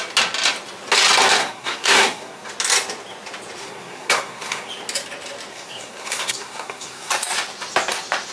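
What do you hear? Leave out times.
Rustling and shuffling of a person moving about and getting down onto the floor, with a few sharp knocks and light clinks.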